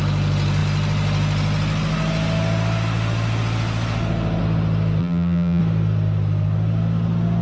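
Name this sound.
skid-steer engine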